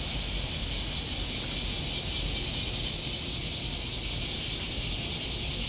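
Cicadas singing in a loud, high-pitched chorus that pulses about six or seven times a second, the pulses clearest in the first half.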